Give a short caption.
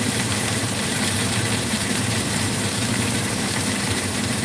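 Pieces of mayao fish sizzling steadily as they shallow-fry in a little oil in a nonstick pan, a continuous hiss with scattered small crackles. A steady low hum runs underneath.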